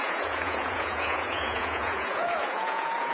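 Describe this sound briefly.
Crowd of spectators applauding and cheering in a steady clatter.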